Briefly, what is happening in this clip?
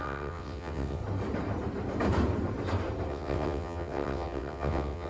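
Nagano Electric Railway 1000 series 'Yukemuri' electric train (ex-Odakyu Romancecar) running at speed, heard from its front observation seats: a steady low rumble with the wheels knocking over rail joints now and then.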